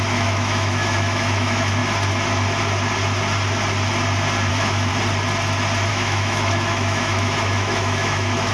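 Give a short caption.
Arc welding on a large-diameter TKY pipe joint: a steady, unbroken electric buzz with a strong low hum and a hiss of arc crackle, holding even throughout.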